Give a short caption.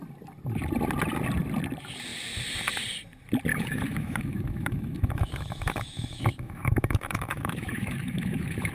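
Scuba diver breathing through a regulator, heard through a GoPro's underwater housing.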